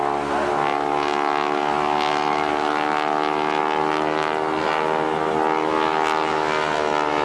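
Boeing Stearman biplane's radial engine and propeller droning steadily overhead, its pitch shifting slightly as the plane moves.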